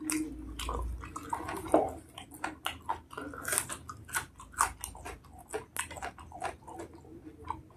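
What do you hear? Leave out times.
A person chewing and biting pieces of chicken: a dense, irregular run of short mouth clicks and smacks.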